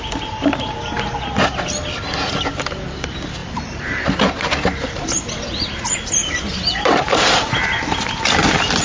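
Water pouring and splashing out of a plastic bottle into a plastic basin, with knocks and rustles as the bottle is handled, loudest twice near the end. Birds chirp faintly in the background.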